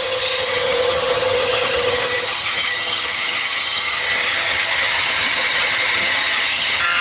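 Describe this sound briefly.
Corded circular saw cutting plywood.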